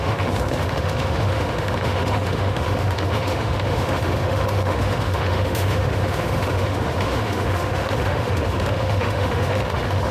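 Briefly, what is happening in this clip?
Pan of laing, taro leaves and pork in coconut milk, boiling hard: a steady bubbling with many small pops.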